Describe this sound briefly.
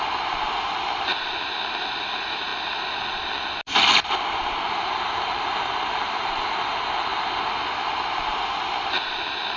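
Steady hiss of static noise.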